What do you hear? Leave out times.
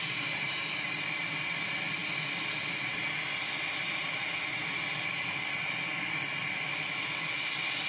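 Brazing torch flame hissing steadily as it heats a copper refrigerant line joint on an air-conditioning condenser.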